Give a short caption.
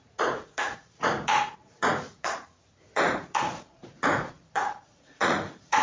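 Table tennis rally.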